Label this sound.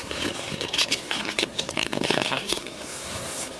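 audience applause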